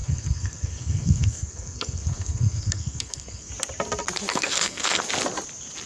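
Bamboo sticks clicking and knocking as a bamboo trap's trigger is handled, with dry leaves rustling about four seconds in. A steady high drone of insects runs underneath.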